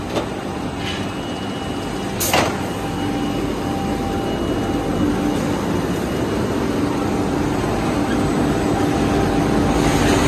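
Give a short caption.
Machinery of an automated hot-forging line running.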